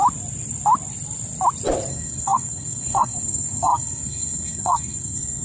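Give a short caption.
White-breasted waterhen calling.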